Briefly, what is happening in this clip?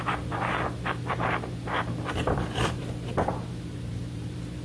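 Paper sticky notes rustling and crinkling as a stack of them is handled.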